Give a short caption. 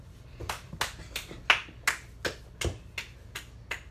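Basketball dribbled on a hard indoor floor.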